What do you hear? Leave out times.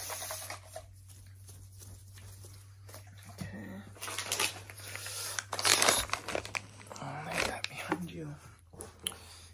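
Gloved hands handling a crinkly clear plastic item close to the microphone: irregular plastic rustling and handling noise, with several louder rustles.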